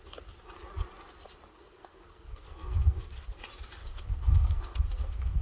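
Wind gusting across the microphone on an exposed mountain ridge, a low rumble that comes in gusts, picking up about three seconds in and holding from the middle on, with faint scattered ticks.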